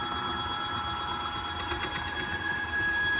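Stepper motor driving a single-start leadscrew, running a DIY wooden CNC's X-axis carriage along its steel rails with a steady whine made of several fixed tones. This is a commanded 10 cm test move to check the newly set steps-per-millimetre (travel resolution) value.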